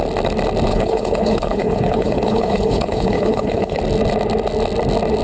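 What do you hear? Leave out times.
Steady wind rush over a GoPro's microphone on a road bicycle ridden at racing speed.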